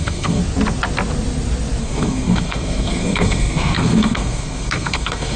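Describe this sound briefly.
Typing on a computer keyboard.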